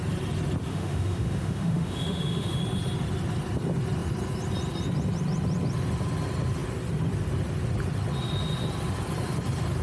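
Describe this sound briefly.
City traffic heard from a moving vehicle: a steady low rumble of engine and tyre noise.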